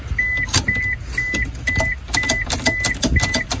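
A 1998 Honda Passport's warning chime beeping repeatedly with a short high tone, about two beeps a second, as it does with the key left in the ignition. Scattered light clicks and rattles come from the key and ignition lock being worked.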